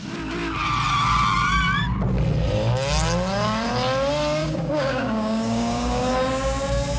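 Drift car engine revving hard, its pitch climbing, breaking off about two seconds in and again about five seconds in, then climbing again, with tyres screeching.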